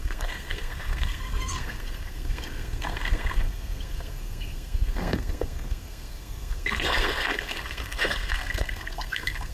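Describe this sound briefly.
Wind rumbling on the microphone over a kayak on open water, with bursts of splashing and handling noise as a small redfish is reeled in and brought aboard.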